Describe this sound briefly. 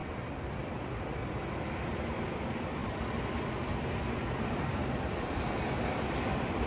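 Sanitation garbage truck with a front-mounted snow plow blade driving past, its engine rumbling and the blade scraping and rattling over the snowy road.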